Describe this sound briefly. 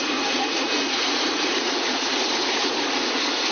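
Apple washing machine running: the water in its bubble-wash tank churning, along with the steady hum of the machine's motor and conveyor. A constant noise carrying a faint, high, steady whine.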